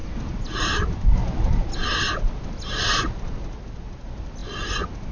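Barn owls giving four short, raspy hissing calls, each about half a second long and spaced a second or two apart. A brief low bump comes about a second in.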